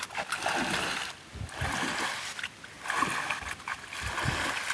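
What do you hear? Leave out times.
Wading through shallow swamp water.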